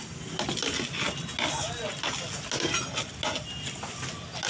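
A long metal spatula stirring and tossing shredded parotta in a large aluminium pot. Sharp knocks and scrapes come about every half second as the metal strikes the pot, with a longer scrape near the end.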